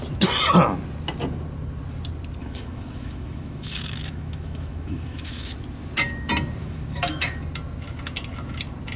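Metal socket and socket wrench being handled: a run of sharp metallic clinks and clicks in the second half, with a couple of short rustles before them and a brief vocal sound about half a second in.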